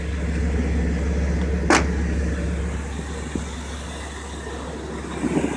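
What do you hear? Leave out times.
1994 Chevy C1500's 350 throttle-body-injected V8 idling through a Flowmaster single muffler, a steady low hum.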